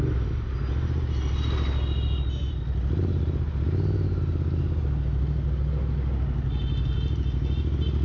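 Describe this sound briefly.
Motorcycle engine running under way, its pitch rising and falling repeatedly as it accelerates and eases off, with three short high-pitched beeps.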